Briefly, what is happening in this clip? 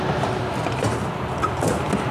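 Steady background hum with a few short clicks and knocks as the EV fast charger's connector and cable are handled in their holster.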